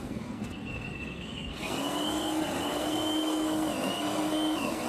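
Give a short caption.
Hand-held electric hammer drill boring upward into a concrete ceiling slab.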